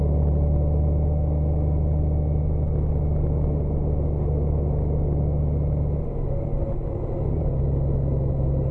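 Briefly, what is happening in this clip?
Motor vehicle driving at a steady pace.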